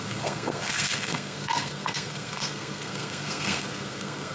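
Light clicks and taps of stainless steel vessels being handled as ingredients go into a mixer-grinder jar, the sharpest click about one and a half seconds in, with a brief rustle a little after one second.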